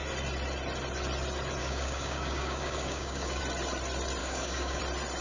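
Caterpillar crawler bulldozer's diesel engine running steadily under load while pushing dirt, a deep, even hum; it cuts off suddenly near the end.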